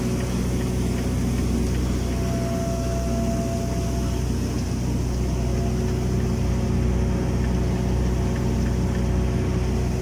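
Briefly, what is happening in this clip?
Automatic girth welding machine running while it lays a submerged-arc capping bead on a tank's horizontal seam: a steady machine hum with several fixed tones and a constant noise, unbroken throughout.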